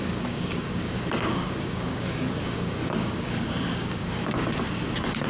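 A few sharp clicks and taps, the loudest about one and two and a half seconds in, from a hand handling a GoPro camera, over a faint steady hum.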